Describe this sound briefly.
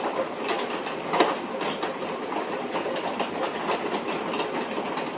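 Rain falling on a window during a thunderstorm: a steady hiss with scattered sharp ticks of drops striking the glass.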